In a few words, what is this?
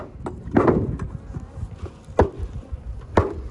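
hive tool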